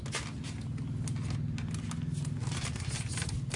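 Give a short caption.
Light clicks and rustles of a camera cable being handled against plastic wiring clips and trim, over a steady low hum.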